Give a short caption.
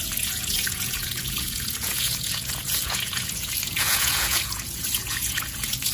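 Water splashing and trickling as a hand swishes plucked doves clean in a shallow puddle.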